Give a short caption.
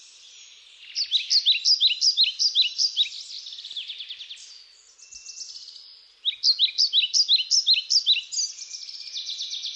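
A songbird singing: two long songs of quick, repeated chirping notes.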